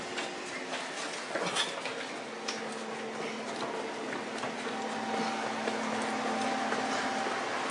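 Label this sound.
machine hum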